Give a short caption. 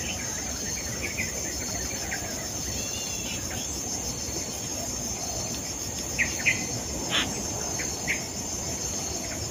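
A steady, high-pitched chorus of insects shrilling through the whole stretch, with scattered short chirps and faint clicks.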